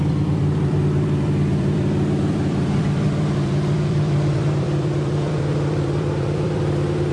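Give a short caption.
1976 Chrysler New Yorker's 400 V8 running on a steady fast idle shortly after a cold start, the choke still on.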